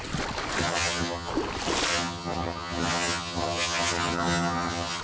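Boots wading through a flooded creek, a swish and slosh of water with each step, about once a second.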